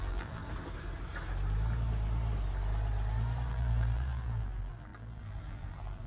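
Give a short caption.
An off-road vehicle's engine running as it works its way along a rocky trail.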